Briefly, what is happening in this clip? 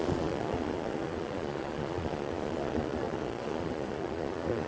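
Ocean surf breaking and washing over shoreline rocks.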